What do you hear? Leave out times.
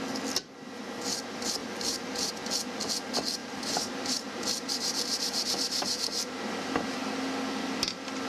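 TIG welding arc brazing cast iron with silicon bronze rod.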